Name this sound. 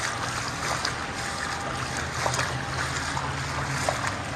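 wind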